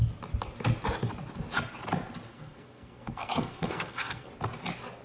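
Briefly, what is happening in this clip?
Cardboard product box being opened by hand: a run of irregular crinkles, scrapes and light taps as the flaps are pulled open and the box shifts on the tabletop.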